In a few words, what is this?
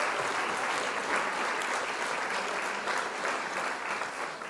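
applause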